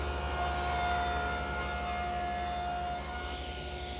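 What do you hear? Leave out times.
Table saw switched on.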